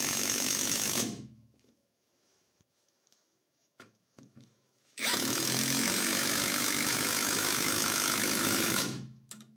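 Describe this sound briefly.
Catpower 4226 cordless impact wrench driving long wood screws into a pine log.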